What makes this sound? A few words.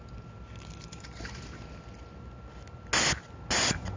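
aerosol spray can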